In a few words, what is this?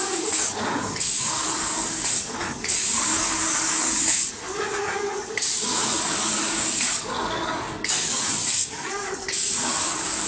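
spray gun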